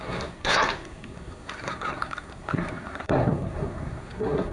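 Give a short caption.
Mylar packing tape being peeled off wooden cradles and crumpled, heard as irregular crinkling and tearing rustles.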